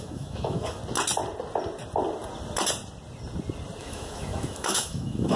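Pneumatic nail gun firing nails into fence boards, about six sharp shots at irregular intervals with light knocks of the wood between them. Near the end an air compressor starts and runs steadily.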